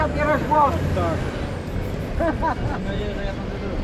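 Short snatches of people talking among a small crowd, over a steady low rumble.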